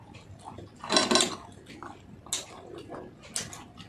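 Eating sounds: fingers mixing wet panta bhat rice on a steel plate and mouth smacks of chewing, as a few short wet clicks, the loudest about a second in.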